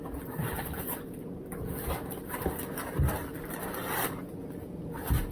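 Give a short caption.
Takeout food packaging being handled: scratchy rustling and scraping, with a few dull knocks.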